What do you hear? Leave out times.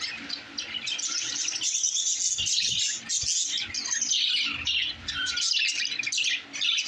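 A group of budgerigars chattering continuously: a dense, unbroken mix of warbling, chirps and short squawks.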